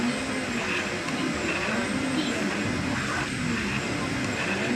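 CoreXY 3D printer running a print: its stepper motors whine in tones that rise and fall again and again as the print head traces circular paths, over a steady whir of its cooling fans.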